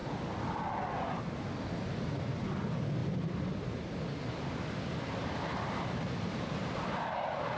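Jet engine noise from a USAF Thunderbirds F-16 Fighting Falcon in a display pass, a steady rumble that grows gradually louder.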